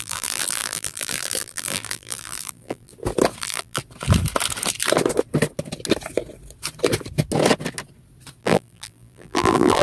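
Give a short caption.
Clear plastic bags and bubble wrap crinkling and rustling as small items are handled and packed, in irregular spurts with short pauses.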